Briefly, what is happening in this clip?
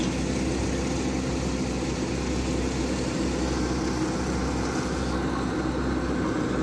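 Heavy diesel engines of an asphalt paver and the dump truck feeding it, running steadily with a constant hum as the paver slowly pushes forward while laying asphalt.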